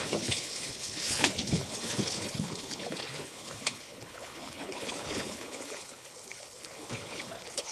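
Sea water splashing and sloshing against the boat's side as a large common skate is slid overboard and held in the water for release. A few sharp knocks stand out, the loudest at the start.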